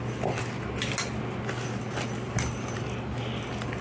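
Metal lamp parts clinking as they are handled, with a few small sharp clicks about half a second, a second and two and a half seconds in, over a low steady hum.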